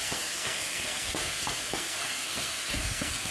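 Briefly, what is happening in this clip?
Bell peppers and tomatoes sizzling in a frying pan.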